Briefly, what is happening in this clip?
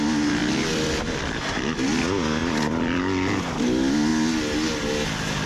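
Onboard sound of a 300 cc two-stroke enduro motorcycle being ridden hard: the engine revs climb and drop back over and over as the throttle is opened and closed through the corners.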